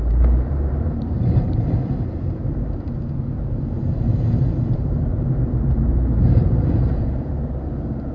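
Car engine and road noise heard inside the cabin, a steady low rumble that swells about half a second in as the car pulls away and drives on.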